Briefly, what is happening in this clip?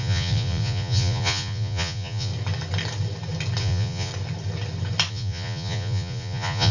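Wood fire crackling in a fireplace: irregular sharp pops and snaps over a steady low rumble.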